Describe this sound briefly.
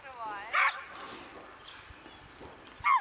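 Dog barking.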